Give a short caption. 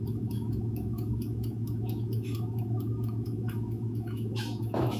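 Kitchen handling sounds: a glass bowl and utensils knocking and clinking on a table.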